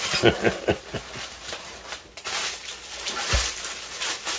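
Plastic bubble wrap crinkling and rustling as it is pulled and lifted off a guitar, with a soft low thump about three and a half seconds in.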